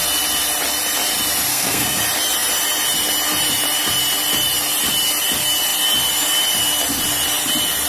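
Electric hand mixer running steadily with a high whine, its beaters whipping cream and powdered sugar into frosting in a plastic bowl. It breaks off for an instant just after the start, and near the end it is switched off, the whine falling as the motor spins down.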